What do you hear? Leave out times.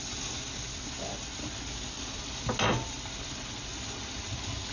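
Butter sizzling steadily in a wok as minced garlic is spooned into it, with a few sharp clicks and taps from the spoon and the glass garlic jar and its lid.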